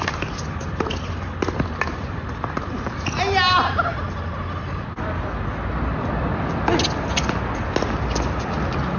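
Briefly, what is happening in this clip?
Tennis balls struck by racquets and bouncing on a hard court.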